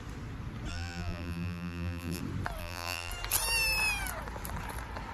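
Hungry stray kittens meowing: one meow about a second in, then several high-pitched meows overlapping between about three and four and a half seconds.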